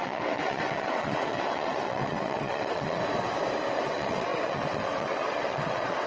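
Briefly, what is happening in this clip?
Two-car KiHa 40 diesel railcar train running along the line and pulling away, a steady hum of engines and wheels on the rails.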